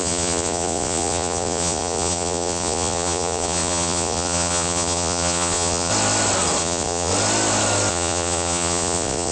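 Echo PB-2620 handheld leaf blower's small two-stroke engine running, freshly started, over a steady rush of air. In the second half it is revved up and down several times.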